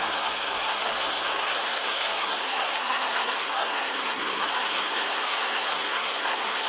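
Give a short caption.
Lahar surge: a torrent of muddy floodwater carrying washed-down volcanic ash, rushing past in a steady, unbroken wash of water noise.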